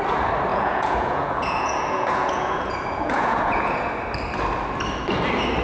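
Badminton play on a wooden court: a few sharp cracks of rackets striking shuttlecocks, about a second apart, among short high squeaks of sports shoes on the floor.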